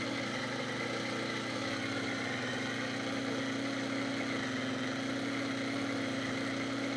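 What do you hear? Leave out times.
A vintage Hoover Handivac hand vacuum's electric motor running steadily with a whine, while water pours onto it and is flung off the spinning fan.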